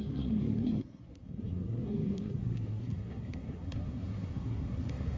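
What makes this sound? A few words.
engine, scissors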